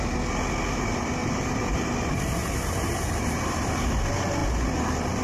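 Mercedes-Benz tipper truck's diesel engine running steadily while the hydraulic ram raises the trailer bed and a load of crushed stone slides out.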